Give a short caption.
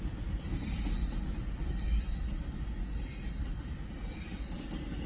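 Double-stack container freight cars rolling steadily past a grade crossing: a continuous low rumble of steel wheels on the rails.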